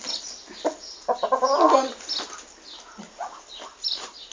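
Chickens clucking: a rooster and hens making many short, sharp calls, with one longer, lower call about a second in.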